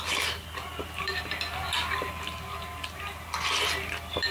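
Spoon clinking and scraping in a small bowl, with eating sounds, in a few short bursts about half a second in, about two seconds in and near four seconds.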